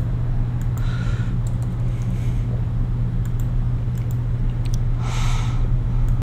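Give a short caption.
Scattered light clicks of a computer mouse working through software menus, over a low steady hum.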